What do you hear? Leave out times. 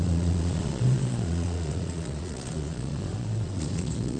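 Low, steady motor rumble, with a few light crinkles of plastic bags being handled.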